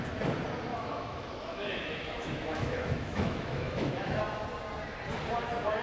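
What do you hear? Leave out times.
Many voices talking and calling out at once in a large hall, with occasional thuds.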